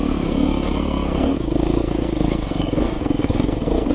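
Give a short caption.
Dirt bike engine running under load on a rough trail, its revs rising and falling continually as the rider works the throttle.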